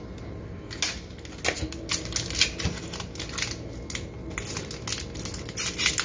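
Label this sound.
booster pack wrapper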